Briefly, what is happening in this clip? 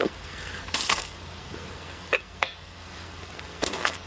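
Small axe knocking and splitting thin sticks of wood on a wooden block.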